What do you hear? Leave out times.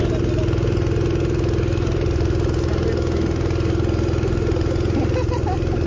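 Go-kart engine running at a steady speed as the kart is driven along the track, heard from the driver's seat.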